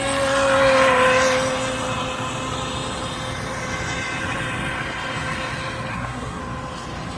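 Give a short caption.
Feilun FT012 RC boat's brushless electric motor whining as the boat runs across the water, its pitch rising and falling with the throttle.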